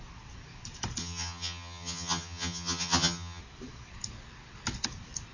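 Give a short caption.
Typing on a computer keyboard.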